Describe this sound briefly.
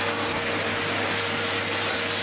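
Numatic Henry Turbo cylinder vacuum cleaner running steadily as its floor tool is pushed over carpet.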